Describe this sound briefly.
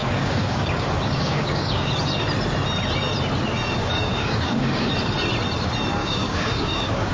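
Songbirds chirping and trilling from the surrounding trees, many short repeated high notes, over a steady low background hum.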